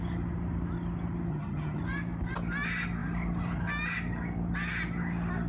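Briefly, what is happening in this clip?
Macaws squawking.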